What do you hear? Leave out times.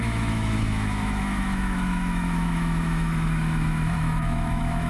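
Ducati 916 superbike's 90-degree V-twin pulling hard under acceleration, heard from the rider's seat.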